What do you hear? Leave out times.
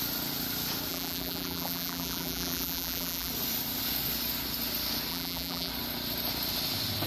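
Engines running steadily on a concrete pour: the concrete pump pushing concrete through the hose, and the small petrol engine of a concrete poker vibrator compacting the fresh concrete.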